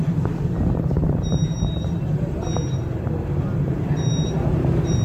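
Steady low rumble of background noise, with faint, short high-pitched beeps repeating on and off from about one and a half seconds in.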